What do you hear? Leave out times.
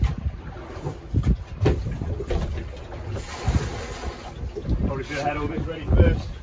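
Wind buffeting the microphone on a small open boat, with irregular knocks and clatter as a herring net and gear are handled at the gunwale.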